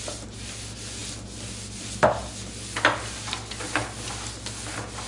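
Household iron sliding back and forth over silicone dry-mounting paper laid on the back of a rice-paper painting, a steady papery rubbing. A handful of sharper swishes come in the second half as the strokes speed up.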